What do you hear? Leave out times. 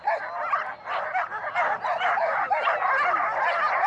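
Many canicross dogs barking, yipping and whining together in a continuous, overlapping din, the excited clamour of dogs in harness eager to set off at a race start.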